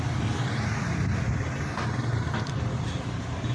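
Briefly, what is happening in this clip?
Steady low background rumble with a few light clicks.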